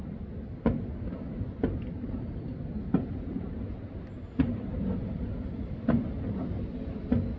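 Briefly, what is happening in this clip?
Aerial fireworks shells bursting.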